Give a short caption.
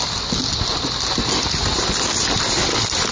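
A saddled horse walking on grass, its hoof falls landing in an uneven patter and getting louder as it comes close.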